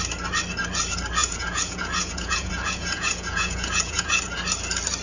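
Metal wire whisk stirring a thickening cornstarch pudding in a saucepan: repeated soft scraping and clinking strokes, about three a second.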